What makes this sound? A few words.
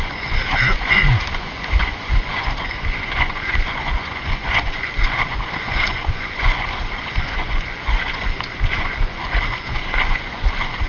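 footsteps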